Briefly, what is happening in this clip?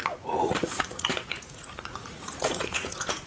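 Close-miked chewing of mochi ice cream: wet, sticky mouth sounds with many small clicks and smacks as the soft rice-dough skin and chocolate cookie-dough ice cream filling are eaten.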